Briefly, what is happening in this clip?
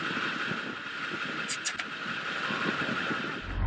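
Steady outdoor background hiss.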